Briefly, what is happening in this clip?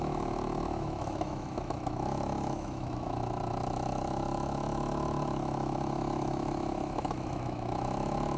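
Yamaha Grizzly 125 quad bike's small single-cylinder four-stroke engine running under varying throttle, its pitch rising and falling.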